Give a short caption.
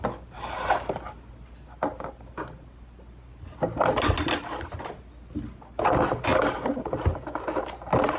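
Duct tape being pulled off the roll and pressed down around a chopstick on a plastic jug, in a series of short scratchy rips and rubs.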